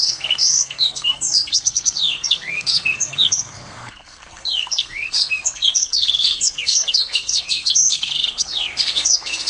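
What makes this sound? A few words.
songbird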